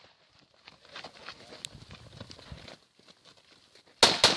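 Footsteps running on dry dirt and gravel for about two and a half seconds, then two quick shots from a Ruger SR-556VT semi-automatic rifle near the end, the loudest sound. The last echo of a previous shot dies away at the start.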